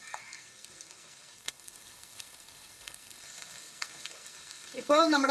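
Peeled garlic cloves sizzling steadily as they fry in a pan, with a single click about one and a half seconds in.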